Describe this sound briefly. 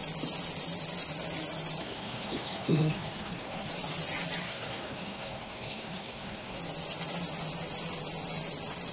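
Bombil (Bombay duck) fish sizzling steadily as they shallow-fry in hot oil in a pan, with a couple of faint spatula knocks against the pan.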